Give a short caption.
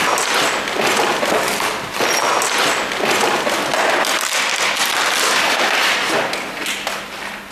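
Several sharp thuds, each closing a short loud stretch over a low rumble.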